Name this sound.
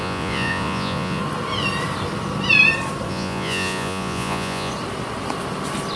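animal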